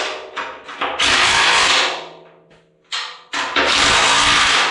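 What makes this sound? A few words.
cordless drill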